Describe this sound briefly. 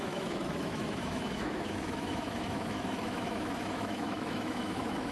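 HAL Dhruv twin-turboshaft helicopter hovering close overhead: steady, loud rotor and engine noise with a thin high whine that does not change.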